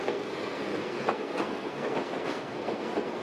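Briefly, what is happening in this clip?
Shinano Railway 115-series electric multiple unit rolling into the station, wheels clicking irregularly over the rail joints. Under the clicks runs a steady whine that shifts in pitch a few times.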